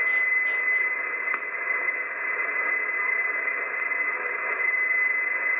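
HF transceiver receiving an empty single-sideband channel between transmissions: steady static hiss with a steady high whistle, and a few short crackles about half a second in.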